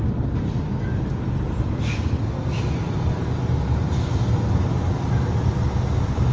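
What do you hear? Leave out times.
Steady low engine drone and road noise heard from inside a heavy vehicle's cab on a mountain descent.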